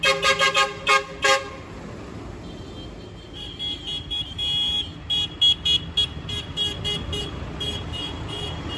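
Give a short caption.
Parade of tractors driving past, their diesel engines running and growing louder as they pass.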